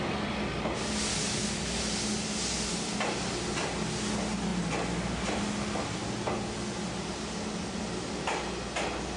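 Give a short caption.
Passenger coaches of a departing steam train rolling slowly past, with scattered sharp clicks and clanks from wheels over rail joints under a steady low hum.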